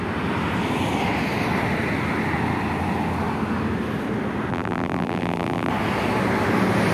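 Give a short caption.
Dubai Tram, an Alstom Citadis, running past on its track.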